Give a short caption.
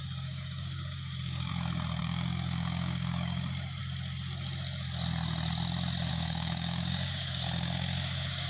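John Deere 5050D tractor's three-cylinder diesel engine running steadily while pulling a rotavator through a flooded paddy field.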